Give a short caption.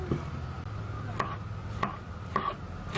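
Ceramic knife cutting on a wooden cutting board: a few separate knocks of the blade as mushrooms are sliced.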